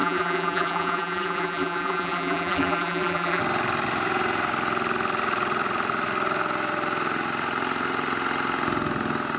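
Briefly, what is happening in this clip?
Single-cylinder diesel engine of a two-wheel walking tractor running steadily under load as it pulls a loaded trailer stuck in deep mud.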